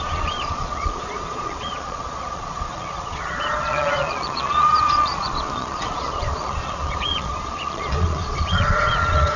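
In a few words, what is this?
goose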